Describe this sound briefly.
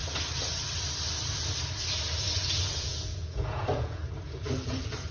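Kitchen tap running steadily into a sink.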